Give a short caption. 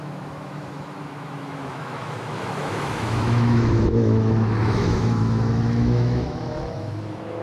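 Tour cars, led by a Porsche 911 GT3 with its flat-six engine, drive past one after another through tight bends. The engines rev up and down between the corners, and the sound swells and fades with each pass several times.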